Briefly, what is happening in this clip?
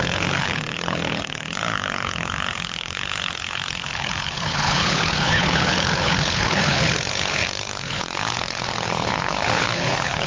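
Several motocross motorcycle engines buzzing and revving as bikes race around a sand track, rising and falling as they pass.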